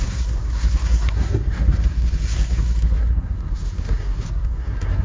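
Wind rumbling on the microphone while a loaded touring bicycle rolls over concrete paving, with a few faint clicks.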